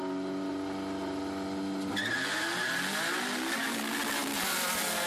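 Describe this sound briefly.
Car engine at full throttle in a street race, its pitch climbing through the gears and dropping at each upshift.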